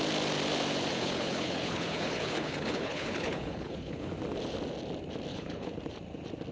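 Motocross bike engine heard from a helmet-mounted camera, its pitch falling as the throttle is rolled off, under wind rush on the microphone. A little under three and a half seconds in, the wind noise drops away and the bike carries on at low revs, quieter.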